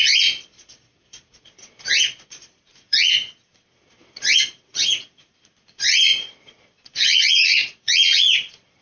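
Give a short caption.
Baby cockatiel chicks chirping.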